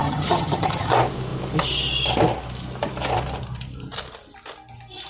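Clear plastic bag of spare keycaps crinkling as it is handled, with scattered small clicks and taps, the sharpest about a second in.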